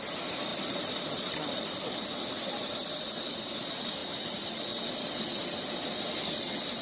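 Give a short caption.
CO2 laser cutting machine running while it cuts cloth on its conveyor bed: a steady hiss of blowing air from its exhaust fans and air assist.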